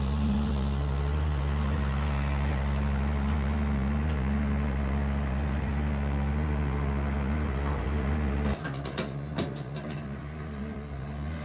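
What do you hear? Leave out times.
John Deere 595 excavator's diesel engine running steadily with a low hum.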